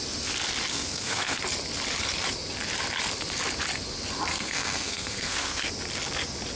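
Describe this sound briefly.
Hands squishing and kneading a raw ground-meat mixture in a glass bowl: an irregular run of small crackles and squelches, with no steady rhythm.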